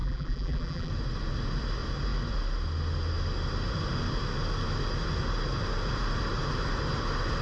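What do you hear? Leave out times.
Stage 1 remapped Ford Fiesta mk8 1.5 TDCi diesel under way.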